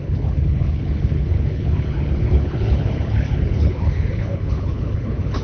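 Outdoor background noise: a steady low rumble with faint voices in the distance.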